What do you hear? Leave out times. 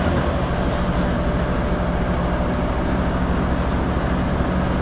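Irisbus Citelis 12 city bus engine idling steadily while the bus stands still.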